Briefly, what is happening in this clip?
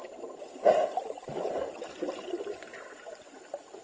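Muffled underwater water movement heard through a waterproof camera housing: irregular gurgling surges of water with a few sharp clicks.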